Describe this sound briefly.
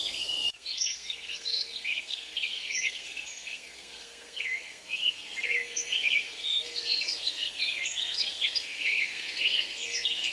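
Outdoor chorus of many small birds chirping and trilling in short, quick notes throughout.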